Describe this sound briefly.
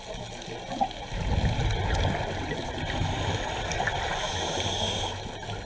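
Scuba diver breathing through a regulator underwater: a hiss on each inhale.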